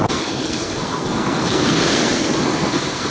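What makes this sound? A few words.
ocean waves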